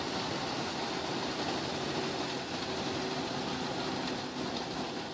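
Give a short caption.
Paddy combine harvester running, a loud, steady engine-and-machinery noise that holds at a constant level throughout.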